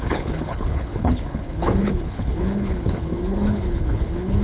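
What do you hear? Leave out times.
Dodge Durango SRT's V8 engine running at low speed, its pitch rising and falling over and over as the vehicle crawls over rough ground. Several sharp knocks from the body and suspension jolting over the trail are scattered through it.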